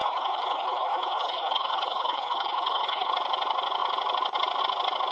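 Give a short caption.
Model Class 26 diesel locomotive's sound decoder playing the diesel engine running under power through its small speakers, thin and without deep bass.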